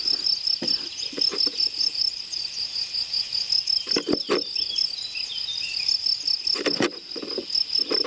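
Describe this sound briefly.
Crickets chirping in a continuous, evenly pulsing trill, with scattered faint knocks and shuffling underneath.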